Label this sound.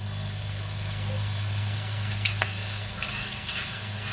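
grill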